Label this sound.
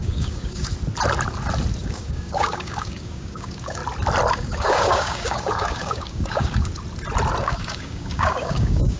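water splashing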